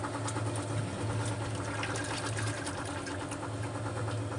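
A boat's engine running steadily: a low hum with a rapid, even clatter over it. A few light knocks come and go on top.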